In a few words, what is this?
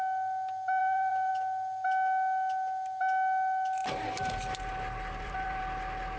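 diesel engine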